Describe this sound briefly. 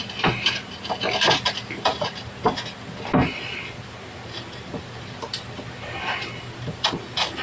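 Irregular clicks and knocks in a turtle tank as an Amboina box turtle feeds.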